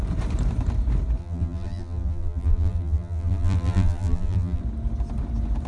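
Vehicle driving on a gravel road, heard from inside the cabin: a heavy low road-and-engine rumble with scattered knocks and rattles from the gravel, and a steady thin whine over it.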